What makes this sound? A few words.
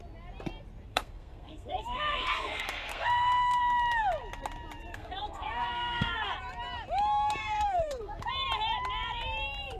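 bat hit, crowd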